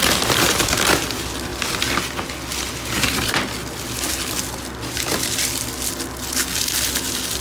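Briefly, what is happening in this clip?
Brown kraft paper bag crinkling and rustling as hands unroll and open it.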